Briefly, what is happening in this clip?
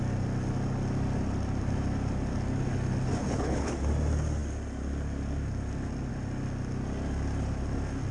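Yamaha ATV engine running hard on a trail ride, its note stepping up and down a few times as the throttle changes, over the rush of tyres and wind.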